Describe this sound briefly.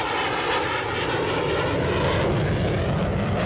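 Fighter jet engine noise, a loud steady rush with a sweeping, phasing tone, as of a jet flying past.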